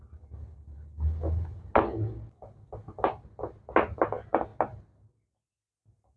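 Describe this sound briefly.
Hands pressing and patting pizza dough into a round metal pan that sits on a wooden cutting board. A low handling rumble comes first.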